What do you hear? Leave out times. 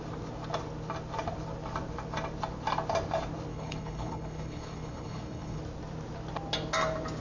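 Light metallic clicks and clinks of M6 countersunk bolts being fitted and turned with a hex bit socket into the underside of a metal motorcycle skid plate.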